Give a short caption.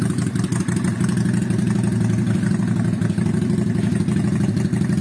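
WMOTO V16 V-twin cruiser engine running at a steady idle through a newly fitted custom aftermarket exhaust, loud and even throughout.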